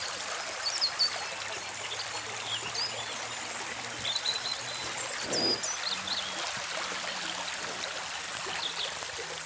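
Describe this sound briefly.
Shallow stream running over stones and rocks, a steady rush of rippling water, with small birds singing in short chirps over it.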